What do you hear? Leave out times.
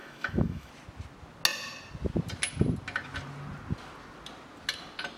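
Hand tools on steel: a long socket wrench with a 19 mm socket clicking and clinking against the nuts of a car's front strut-to-knuckle bolts as they are loosened.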